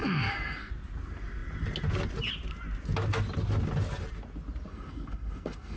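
Handling noise as electrical wiring and a corrugated hose are pushed and tucked into place behind a poly bait tank: rubbing, with scattered clicks and knocks. A short squeak falls in pitch about a third of half a second in.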